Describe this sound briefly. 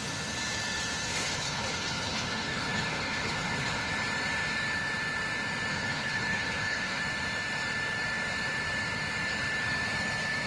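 Corded electric leaf blower switched on.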